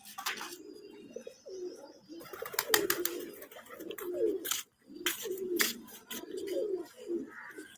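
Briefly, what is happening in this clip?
Domestic pigeons cooing repeatedly in low, rolling calls. Several short sharp noises cut in.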